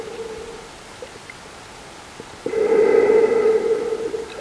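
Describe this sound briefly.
Underwater sound picked up by a snorkeler's camera.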